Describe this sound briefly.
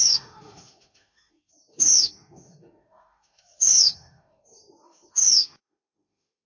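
Female white-eye (pleci) in breeding condition calling.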